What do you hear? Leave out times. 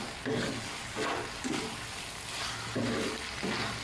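Wooden spatula stirring and tossing chicken and bell pepper stir fry in a non-stick wok over sizzling.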